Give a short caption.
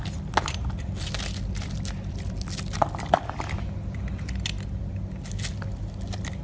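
A knife cutting and scraping into a bar of soap with a crusty, bubbly dried surface.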